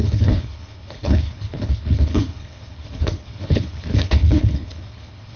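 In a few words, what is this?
cat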